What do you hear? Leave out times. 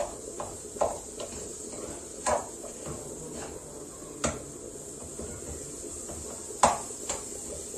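A wooden spoon stirring bulgur toasting in butter in a small pot, with irregular scrapes and knocks against the pot.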